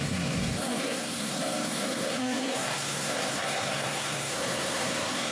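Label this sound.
pickup truck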